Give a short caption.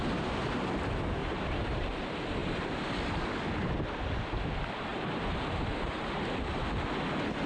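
Fast river water rushing and splashing around a wildwater kayak, with wind noise on the camera's microphone.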